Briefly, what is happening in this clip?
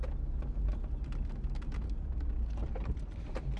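A 2001 Hyundai Galloper 4x4 crawling down a rocky dirt track: a heavy, steady low rumble with scattered sharp knocks and clicks as stones and the running gear are worked over.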